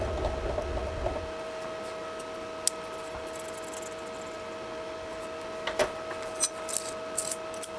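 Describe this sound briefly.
Milling machine running while a dovetail cutter mills a slot along the back of a brass printing plate: a steady whine with a few light clicks and two short noisy bursts.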